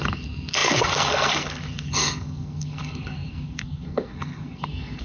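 A splash about half a second in as a largemouth bass is dropped back into the water, then light sloshing and a few sharp clicks from handling a hollow-body frog lure, over a steady low hum.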